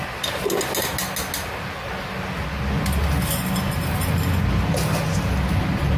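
A spoon clinking against a container in a quick run of sharp clicks about half a second in, then soft low handling noise as dry fried garlic is spooned onto the dish.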